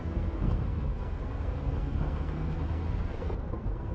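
A Tata SUV's engine running as it drives fast across sandy, rough ground, with steady tyre and road noise.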